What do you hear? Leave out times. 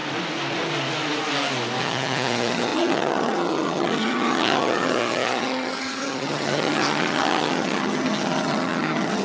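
Ford Capri RS 3100 Group 2 race cars with Cosworth GAA 3.4-litre DOHC V6 engines at racing speed, revving up through the gears and dropping back on the lift.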